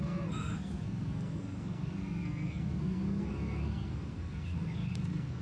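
A steady low rumble, with faint short bird chirps scattered through it.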